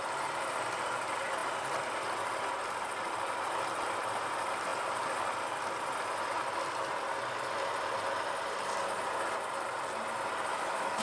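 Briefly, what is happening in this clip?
Metal lathe running steadily, spinning a crankshaft damper pulley in its chuck for a dial-indicator runout check.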